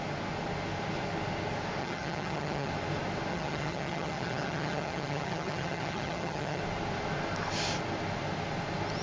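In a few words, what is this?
hum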